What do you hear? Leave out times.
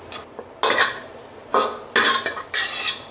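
Steel spoon scraping and knocking against steel pots as par-boiled rice is scooped from one pot and layered over chicken curry in another for biryani.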